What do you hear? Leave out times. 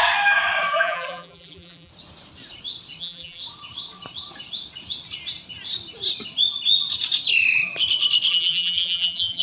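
Birds calling outdoors in runs of quick repeated high chirps.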